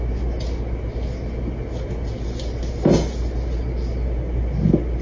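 Cleaver chopping down through a stack of corn tortillas onto a cutting board: one sharp knock about three seconds in and a softer one near the end.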